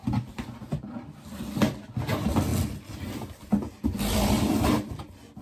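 Cardboard shipping box handled close to the microphone: a run of knocks and bumps, with two longer scraping, rubbing stretches, the louder one about four seconds in.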